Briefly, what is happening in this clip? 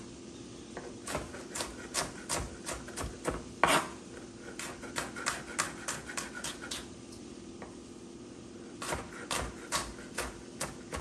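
Chef's knife mincing shallot on a wooden cutting board.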